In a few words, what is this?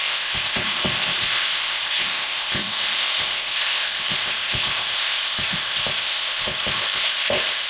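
frying pan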